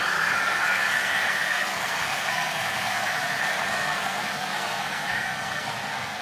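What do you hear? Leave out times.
Model trains running on a model railway layout.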